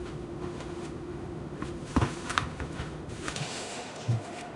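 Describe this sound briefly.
Plastic cling wrap crinkling as it is pulled off the roll and pressed over a glass baking dish.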